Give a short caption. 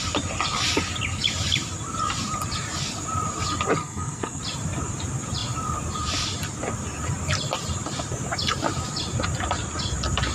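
Outdoor ambience of small birds chirping irregularly over a steady high-pitched hiss, with occasional sharp light clicks of a spoon against a plastic bowl.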